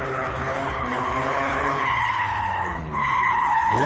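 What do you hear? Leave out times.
Stunt car drifting, its engine revving up and down in repeated waves while its tyres screech and skid on the pavement.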